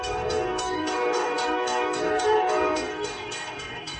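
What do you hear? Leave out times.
Amtrak train horn sounding a long blast.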